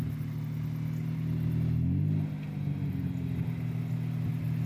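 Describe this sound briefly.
Mitsubishi Pajero's 3.0-litre V6 idling and blipped sharply several times.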